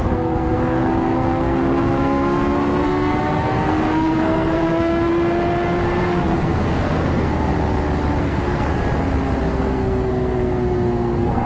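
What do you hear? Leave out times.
Kawasaki H2R's supercharged inline-four engine pulling hard at highway speed under wind rush. Its note climbs slowly and falls back sharply several times as the rider eases off or changes gear.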